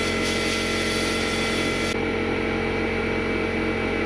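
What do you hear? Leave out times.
Sandblasting cabinet running.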